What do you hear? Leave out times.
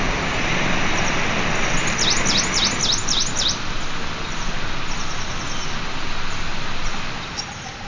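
Small metal clicks and clinks as a folding steel spork and camp cookware are handled.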